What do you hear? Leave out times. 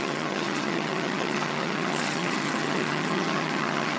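Steady outdoor background hum and hiss, with a faint low drone running under it and no distinct event.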